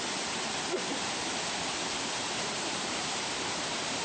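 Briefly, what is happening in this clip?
Cascading forest waterfall in full flow, its water pouring over rock steps with a steady, loud rush.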